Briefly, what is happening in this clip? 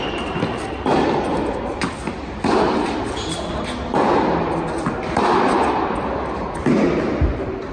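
Tennis rally.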